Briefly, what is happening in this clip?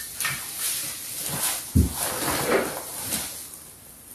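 Rustling and scraping of artificial Christmas tree branches being handled and shifted.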